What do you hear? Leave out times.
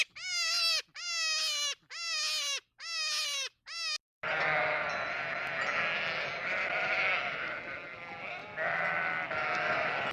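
A succession of animal calls.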